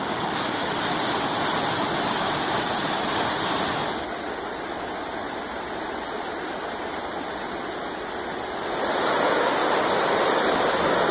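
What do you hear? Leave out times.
Rushing water of a rocky whitewater creek pouring over rapids and riffles: a steady, even rush that steps up or down in loudness abruptly several times as the shots change.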